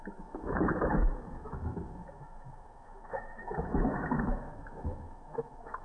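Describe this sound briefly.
A dog lapping water from a stainless steel bowl.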